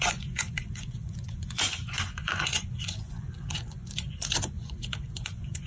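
Thin metal craft cutting dies being pried loose with a flat metal spatula tool: scattered light clicks and ticks of metal against metal and against the cutting mat, the sharpest about two seconds in.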